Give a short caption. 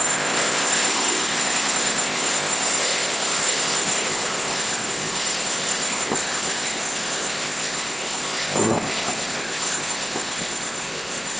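Aircraft turbine engine running steadily: a continuous rushing noise with a steady high whine over it.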